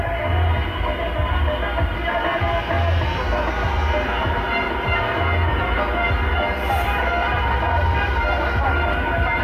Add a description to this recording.
ON FAIT LE MAXIMUM DE BRUIT POUR SOUTENIR UN CANDIDAT